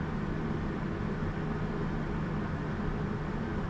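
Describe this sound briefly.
Steady mechanical hum inside an enclosed ferris wheel gondola, a few even tones over a soft hiss.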